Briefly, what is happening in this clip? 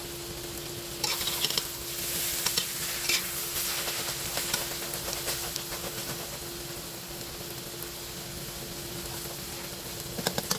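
Egg omelet frying in oil in a wok, sizzling steadily under a steady hum.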